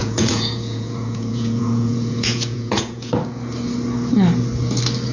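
Light handling sounds with several sharp little clicks as a thread end is worked through a crocheted string motif with a needle and pulled tight to finish it off.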